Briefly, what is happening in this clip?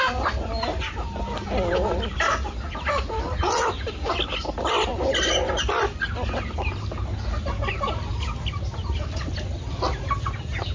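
A feeding flock of chickens clucking.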